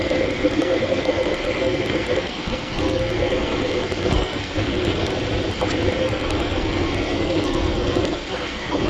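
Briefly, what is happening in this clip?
Bambu Lab A1 3D printer's motors and moving print head whirring steadily while printing, in sped-up footage, with a couple of brief dips.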